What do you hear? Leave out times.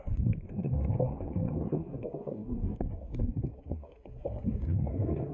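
A scuba diver breathing through a regulator, heard underwater.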